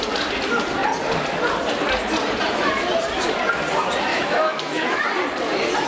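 A dog barking amid the steady chatter of a crowd of people.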